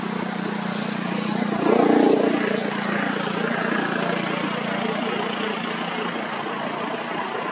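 Steady outdoor background noise with a low, engine-like hum, and a brief louder sound about two seconds in. A faint wavering high drone comes in during the second half.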